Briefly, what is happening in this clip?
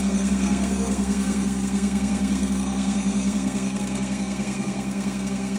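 Milk powder grinder machine running with a steady hum, fed with powder poured into its hopper.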